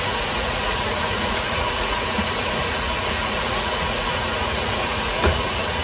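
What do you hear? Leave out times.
Food sizzling in hot oil in a pan.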